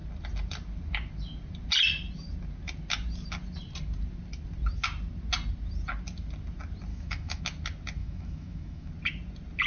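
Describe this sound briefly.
Pet budgerigars.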